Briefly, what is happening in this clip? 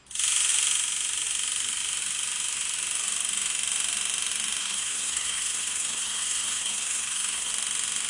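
HIEMT electromagnetic body-sculpting machine running.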